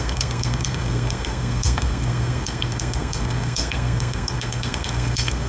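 Small tactile switches of a five-way navigation joystick module clicking faintly and irregularly as it is pressed and rocked by hand, over a faint low electrical hum.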